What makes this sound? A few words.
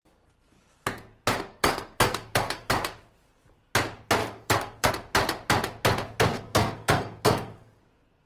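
mallet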